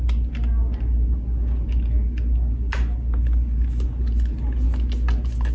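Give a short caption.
Screwdriver working the grip screws out of an Uberti 1851 Colt conversion revolver: scattered small metallic clicks and ticks of the bit and steel parts.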